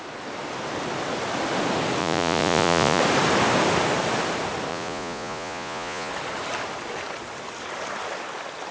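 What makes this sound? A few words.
ocean waves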